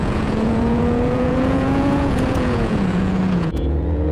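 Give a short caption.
Suzuki Hayabusa's inline-four engine, fitted with a K&N air filter, accelerating hard.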